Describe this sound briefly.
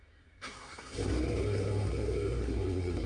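2022 GMC Sierra pickup started with its key fob.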